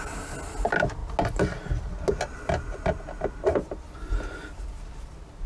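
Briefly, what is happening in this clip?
Screwdriver clicking and scraping against the boat's ignition switch nut and plastic dash panel.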